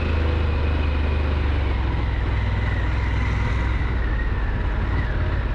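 Harley-Davidson Pan America's Revolution Max 1250 V-twin engine running steadily under way, a continuous low rumble with a faint high whine that slides slightly lower partway through.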